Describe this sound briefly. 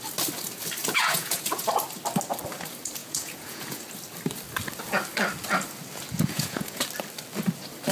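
Backyard poultry clucking and calling.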